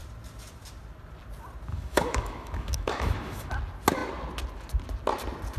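Tennis ball being struck and bouncing on an indoor court: four sharp hits about a second apart starting a little past one and a half seconds in, with brief squeaks between them.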